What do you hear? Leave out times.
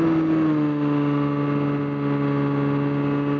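Motor and propeller of an FPV aircraft heard through its onboard camera.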